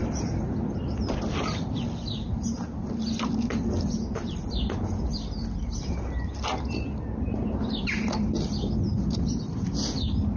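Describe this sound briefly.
Small birds chirping on and off over a low steady outdoor rumble, with soft scuffs and pats of gloved hands working soil in a trench.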